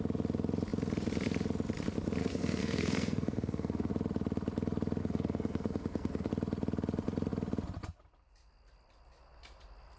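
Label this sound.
motorcycle engine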